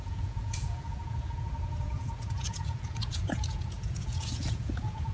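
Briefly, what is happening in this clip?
Macaques scrambling on tree bark, with light scratching and pattering clicks over a steady low rumble.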